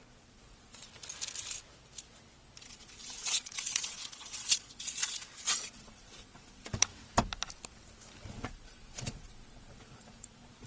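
A bunch of keys jingling in several short bursts, with a few dull thumps about two thirds of the way through.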